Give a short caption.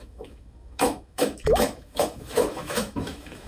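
Homemade slime being pressed and folded by hand, making a string of irregular wet clicks and pops, some with a short dropping plop.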